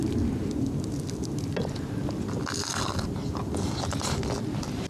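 People eating at a camp table: bites and chewing with a few crunches, and several sharp clicks of cutlery on the pan and plates. A steady low rumble runs underneath.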